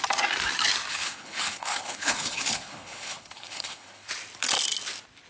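Beach gravel and pebbles crunching and scuffing as someone moves about on them, in irregular crunches with one sharp, loud crunch about four and a half seconds in.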